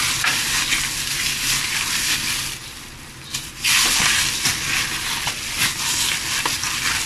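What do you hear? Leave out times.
A gloved hand kneading raw ground meat mixture in a stainless steel bowl: wet squishing with the crinkle of the thin plastic glove.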